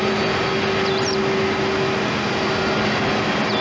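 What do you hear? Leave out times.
Boeing 787-8 airliner's Rolls-Royce Trent 1000 turbofans at takeoff thrust as it rolls down the runway and lifts off.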